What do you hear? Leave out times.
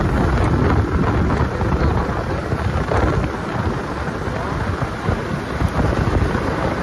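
Wind buffeting the microphone on a Yamaha R15 V4 motorcycle cruising at about 50 km/h.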